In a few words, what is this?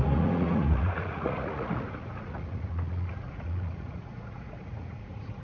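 outboard motor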